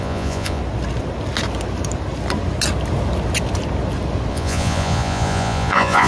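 Metal spoon and chopsticks clicking faintly against a stainless steel bowl while tossing a salad, then a stainless steel plate clanking down twice in quick succession with a short metallic ring, about five and a half seconds in. A steady low rumble runs underneath.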